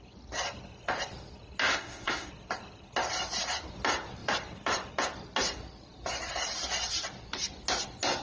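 Black cooking spoon scraping and knocking against a stainless steel skillet as lumps of solid coconut oil are stirred around to melt, in irregular scrapes and taps.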